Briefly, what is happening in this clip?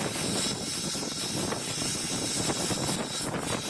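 S.P.&S. 700, a 4-8-4 steam locomotive, working under way and heard from inside its cab as a loud, steady roar.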